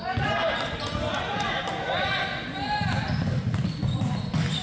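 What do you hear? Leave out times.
A basketball game on a hardwood gym floor: the ball bouncing and thudding, with voices of players and spectators echoing through the hall.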